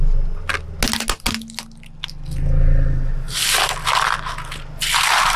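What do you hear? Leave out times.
A car tyre rolling over and crushing things on concrete: first a long crunch of a plastic bag packed with puffed corn snacks.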